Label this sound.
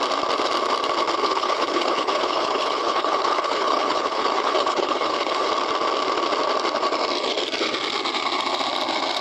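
blender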